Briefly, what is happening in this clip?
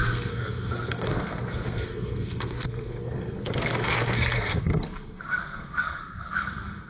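Crows cawing repeatedly.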